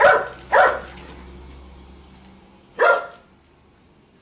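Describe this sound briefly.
A dog giving four short, sharp barks.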